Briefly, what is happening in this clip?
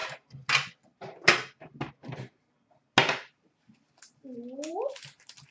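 Hockey trading card boxes and foil packs being handled and opened by hand: an irregular run of clicks, taps and crinkling wrapper noise.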